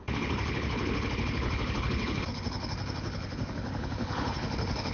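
Motorized sugarcane juice crusher running with a fast, steady rattle, starting abruptly a fraction of a second in.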